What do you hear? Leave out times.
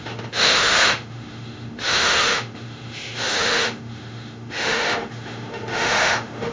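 A person blowing up a rubber balloon by mouth.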